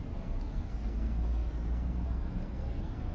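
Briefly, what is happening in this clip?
City street traffic noise: a steady low rumble.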